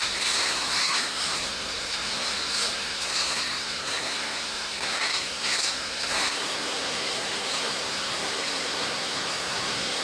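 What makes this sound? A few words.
trowel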